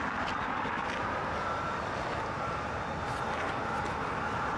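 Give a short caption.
Street traffic at an intersection.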